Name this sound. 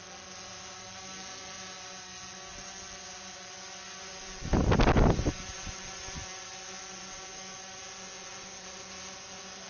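motor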